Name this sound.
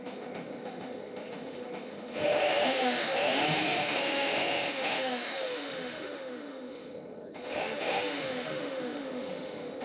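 chainsaw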